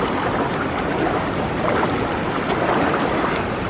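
Fast-flowing muddy stream rushing steadily, with water sloshing around a person wading through it.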